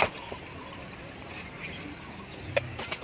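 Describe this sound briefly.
Heavy cleaver chopping on a round wooden chopping block.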